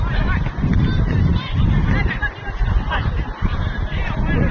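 Football players shouting and calling out to each other during play: short scattered calls over a steady low rumble.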